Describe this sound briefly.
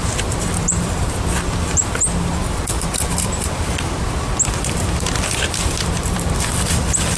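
Scissors snipping through a sweater sleeve soaked in wet Portland cement, cutting an entrance hole: a scatter of irregular small clicks.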